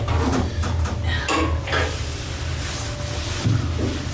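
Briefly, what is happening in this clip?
A steady low hum inside an elevator cab, broken by several light clicks and knocks.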